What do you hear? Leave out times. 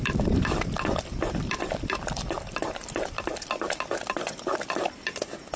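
Cooking utensils knocking and clinking on pots and dishes in a quick, irregular run of light knocks.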